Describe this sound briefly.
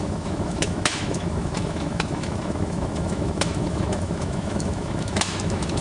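Wood fire burning in an open fireplace: irregular sharp crackles and pops over a steady low rumble.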